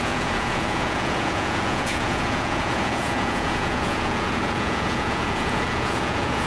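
Steady background rumble and hiss with a faint constant hum.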